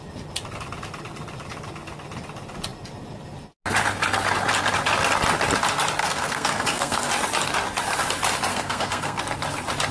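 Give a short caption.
Small battery-powered motor of a cardboard walking robot running, with rapid clicking and rattling from its moving parts.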